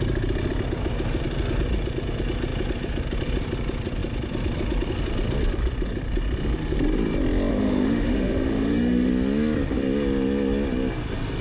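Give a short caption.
KTM 300 XC dirt bike's two-stroke single-cylinder engine under way, revving up and down over and over as the rider works the throttle through the trail.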